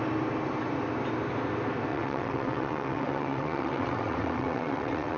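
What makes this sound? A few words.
tractor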